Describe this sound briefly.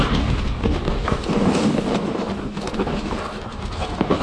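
Mountain bike descending a rough dirt trail: wind buffeting the rider's camera microphone over the rumble of tyres on dirt and rocks.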